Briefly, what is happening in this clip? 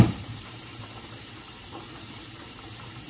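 Rummaging through a refrigerator: a few knocks and clatters of containers being moved on the shelves.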